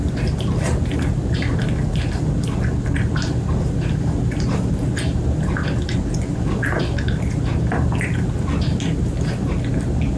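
A cat eating wet canned turkey: faint, irregular chewing clicks.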